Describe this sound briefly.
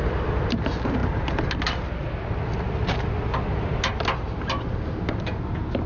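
Metal chain and tow hooks clinking and knocking in sharp, irregular clanks as they are fitted to a truck's front tow hooks, over the steady low hum of an idling truck engine.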